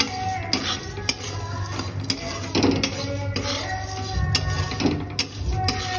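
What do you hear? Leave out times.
A metal spatula stirring and scraping a dry flattened-rice (poha chivda) mix around an iron kadhai.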